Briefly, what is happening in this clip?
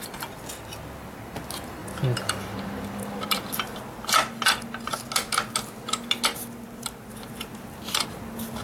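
Scattered metallic clinks and knocks of a steel shift rail and shift forks being worked into a T5 transmission's aluminum shift cover.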